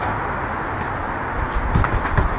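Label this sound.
football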